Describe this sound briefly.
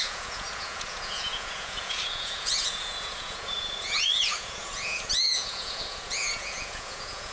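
Small birds chirping over and over in short, high calls, in quick runs with gaps between them.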